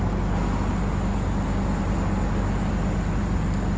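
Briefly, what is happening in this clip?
An engine running steadily with a low, even hum and no change in speed.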